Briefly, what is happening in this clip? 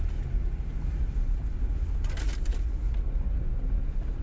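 Jeep Gladiator Rubicon driving on an off-road dirt track, with a steady low rumble of engine and drivetrain and tyre noise throughout.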